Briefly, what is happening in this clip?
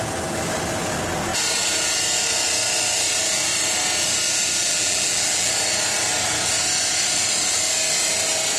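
Large abrasive cut-off saw grinding through a riser on a metal casting, cutting it off.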